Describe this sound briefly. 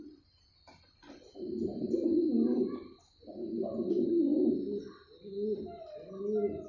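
Domestic pigeon cooing in courtship.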